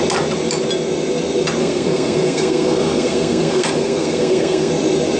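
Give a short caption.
Steady roar of a gas forge burner, with a few scattered sharp metallic clinks and knocks from mild steel flat bar being handled against a bench vise.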